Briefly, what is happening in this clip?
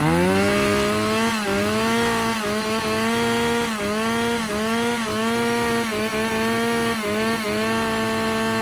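Shindaiwa 1048S 48cc two-stroke chainsaw starts up and runs at high revs.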